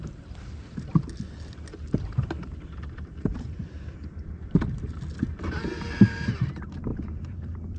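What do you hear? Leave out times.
Small waves slapping against a fishing boat's hull in quick irregular knocks over a steady low hum.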